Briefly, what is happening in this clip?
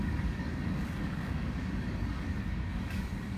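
Freight train cars rolling past.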